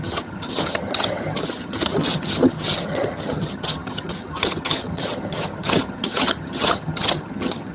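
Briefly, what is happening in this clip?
Flat paintbrush spreading a thin coat of matte medium.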